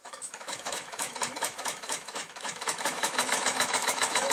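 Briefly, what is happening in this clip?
Sewing machine stitching.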